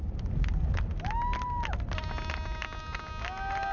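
Fireworks crackling and popping, then horns starting up: a short held blast about a second in, and from about two seconds several horns at different pitches sounding together in a steady, overlapping chorus, typical of boats in the bay sounding their horns at a fireworks show.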